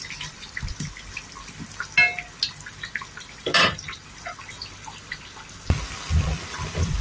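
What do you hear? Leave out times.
Oil sizzling and popping around vegetable pitha pastries deep-frying in a pan, with clicks and scrapes of a fork turning them against the metal pan.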